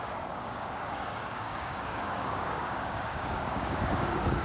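Steady dual-carriageway traffic: tyres and engines of cars and lorries passing below, with a low rumble swelling near the end as a large lorry passes close beneath.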